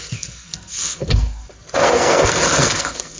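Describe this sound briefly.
Automatic transmission fluid gushing and splashing into a plastic drain pan in several bursts as the Lexus IS F's transmission pan is pried loose.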